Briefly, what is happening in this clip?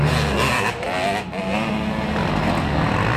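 Several dirt bike engines racing around a dirt track, revving up and falling off again and again as the bikes pass close by and pull away.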